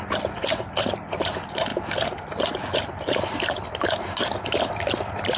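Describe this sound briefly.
A dog's mouth lapping and splashing in a plastic tub of water as it noses for a ball floating in it.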